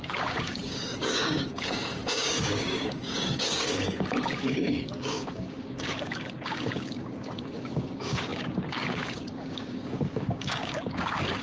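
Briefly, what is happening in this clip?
Rowboat being rowed on wind-chopped lake water: frequent irregular splashes and slaps of water against the hull and oars, some much louder than others.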